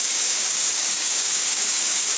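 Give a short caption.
Heavy rain pouring down on roofs in a steady, dense hiss, with a few brief low rumbles.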